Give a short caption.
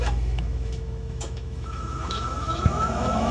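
Power switch on a Burnham Alpine condensing boiler clicked over for a restart after a soft lockout. A low hum stops.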